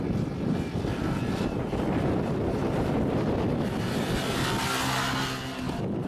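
Motorcycle engines running. About four and a half seconds in, one passes close, a rushing whoosh over a steady engine note.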